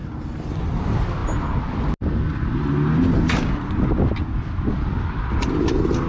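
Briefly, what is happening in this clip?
Van driving slowly over a rough dirt track, heard from inside the cab as a steady low rumble; after a few abrupt cuts, several sharp knocks and clatter as the van is got out of and a metal bike stand is handled.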